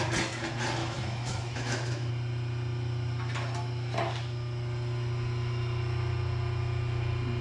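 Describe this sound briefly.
Steady low hum of a calf milk pasteurizer running, holding its milk at feeding temperature.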